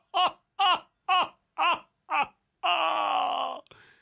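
Theatrical laughter from a man's voice: a run of 'ha' bursts about two a second, each falling in pitch, ending in one long drawn-out held note near the end.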